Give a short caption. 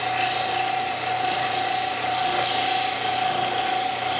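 Oscillating spindle sander running, its sandpaper-covered drum grinding against a block of wood to sand an inside curve.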